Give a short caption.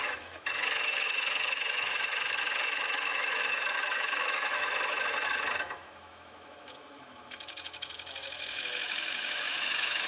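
Bowl gouge cutting into the inside of a spinning wooden bowl on a wood lathe, peeling off long ribbon shavings: a loud steady hissing shear.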